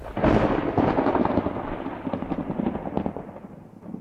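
A sudden crash about half a second in that rumbles and crackles, slowly fading away over the next three seconds.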